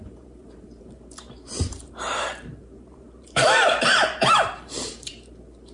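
A man clearing his throat and then coughing hard, about three quick loud coughs some three and a half seconds in: a reaction to the heat of hot mustard.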